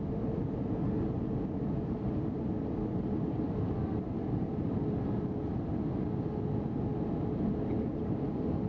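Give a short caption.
Steady cabin noise of an Airbus A319 airliner descending on approach, engine and airflow noise heard from a window seat, with a steady hum running through it.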